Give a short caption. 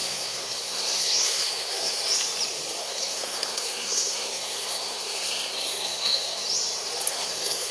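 Outdoor forest ambience with birds chirping.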